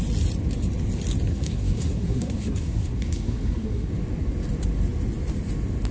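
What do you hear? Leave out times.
Steady low rumble of a jet airliner's cabin in flight: the engines and the rush of air over the fuselage, heard from a window seat over the wing of an Airbus A320-family jet.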